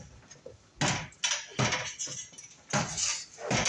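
A series of short clinks and rattles of small metal hardware and fixture parts being handled, coming every half second to second.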